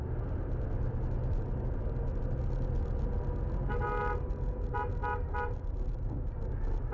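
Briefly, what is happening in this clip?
Steady low rumble of a car driving on the road, heard from inside the vehicle, with short car-horn toots.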